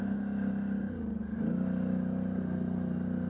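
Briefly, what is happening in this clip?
Can-Am Outlander ATV engine running steadily while riding, its note dipping briefly and coming back up several times as the throttle eases and reopens.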